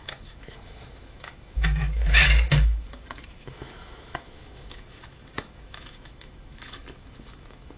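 Hard plastic miniature and plastic base being handled and twisted: scraping, rubbing and knocking of plastic, loudest with a heavy bump about one and a half seconds in, then scattered small clicks as the pegged feet are worked in the base holes.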